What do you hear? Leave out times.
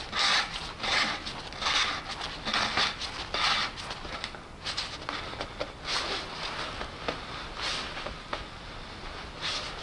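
A gloved hand twists the plastic oil filter cap onto a Mercedes M113 V8's oil filter housing, making a run of short rubbing swishes.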